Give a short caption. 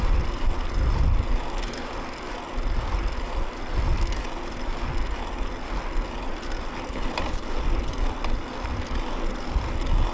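Mountain bike being ridden along a trail: tyre and frame noise with irregular low rumbles and a few sharp clicks.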